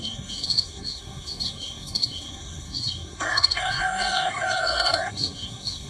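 Farmyard ambience. Small birds chirp over and over above a steady high insect trill, and a rooster crows once, about three and a half seconds in, for about two seconds. The sound cuts off abruptly just before the end.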